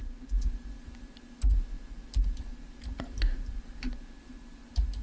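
Computer mouse clicks and keyboard key presses: about seven single clicks at uneven intervals, some with a dull low thump, the loudest about one and a half seconds in, over a faint steady hum.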